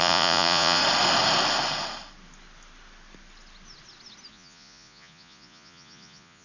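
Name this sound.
gas stove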